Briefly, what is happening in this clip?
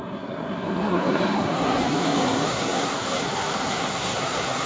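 E5 series Shinkansen passing through the station at high speed without stopping: a loud rushing of wind and wheel-on-rail noise.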